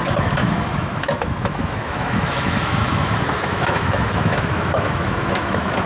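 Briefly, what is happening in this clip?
Hand tools and metal parts clinking and knocking: many sharp, irregular clicks.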